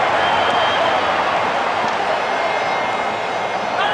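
Steady noise of a large football stadium crowd, fading slightly toward the end.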